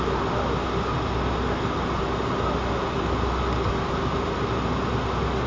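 Steady drone of an idling vehicle engine, a constant hum over a low rumble.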